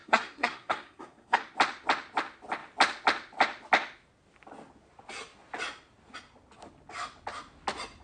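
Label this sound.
dancer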